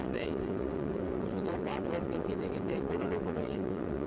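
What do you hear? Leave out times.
Car engine and tyre noise heard from inside the cabin on a rough, unpaved road. It runs steadily throughout, with voices talking now and then over it.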